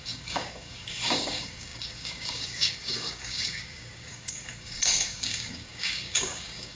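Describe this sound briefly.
Scattered light metallic clinks and taps of the CV axle's inner joint and hand tools against the transmission flange as the axle is fitted back in.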